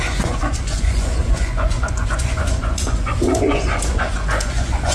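A cocker spaniel panting softly, with short scratchy strokes of a grooming brush through its coat.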